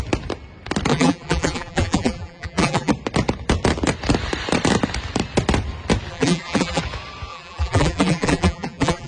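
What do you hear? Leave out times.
Aerial firework shells bursting in a dense, continuous barrage.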